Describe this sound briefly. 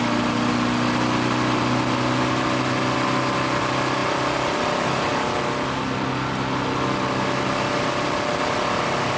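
BMW 330d race car's turbodiesel engine heard from inside the cockpit, running hard at steady high revs.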